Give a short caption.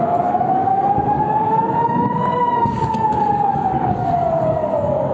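Air-raid siren wailing in slow sweeps.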